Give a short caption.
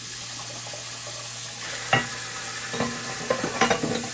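Food sizzling in a hot frying pan.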